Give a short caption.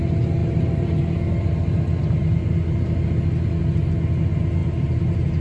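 Tractor engine and grain cart auger running steadily, heard from inside the tractor cab while the cart unloads wheat into a semi trailer.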